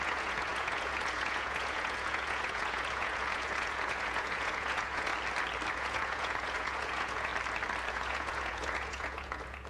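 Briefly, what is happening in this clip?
Large audience applauding steadily.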